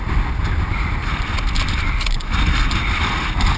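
Wind buffeting the camera's microphone: a steady, uneven low rumble with a hiss above it.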